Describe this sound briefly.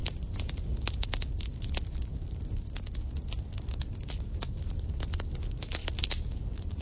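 Wood bonfire crackling: dense, irregular sharp pops and snaps over a low steady rumble.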